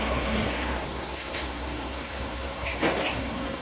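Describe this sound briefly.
Automated solar-module production machinery running.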